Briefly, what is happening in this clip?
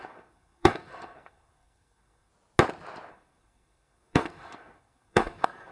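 Rifle shots fired in a practical shooting stage.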